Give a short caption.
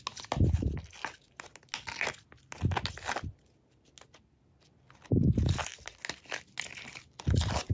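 Hands working slime: sticky crackling and tearing sounds in repeated bursts as slime is pulled and pressed.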